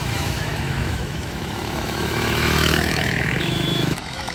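Steady low rumble of outdoor street noise, swelling about two to three seconds in and dropping off abruptly near the end.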